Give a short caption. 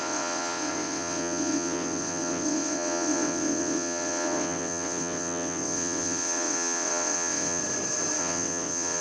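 Airbus A330's twin jet engines running at low taxi power, a steady hum with a high whine.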